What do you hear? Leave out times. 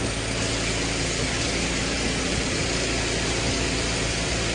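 Engine-driven welding machine starting up.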